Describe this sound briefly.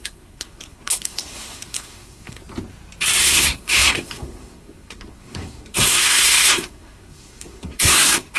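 Power drill run in four short bursts, driving in the screws of a chainsaw's pull-start cover. Light clicks and knocks of parts and tools being handled follow.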